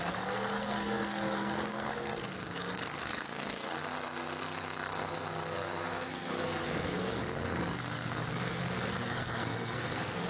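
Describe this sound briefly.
Demolition derby pickup trucks' engines revving hard, their pitch climbing and dropping over and over as they push and ram one another. Loud throughout.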